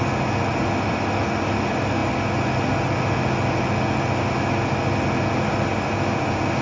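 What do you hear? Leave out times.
Nebulizer compressor running with a steady, unchanging hum.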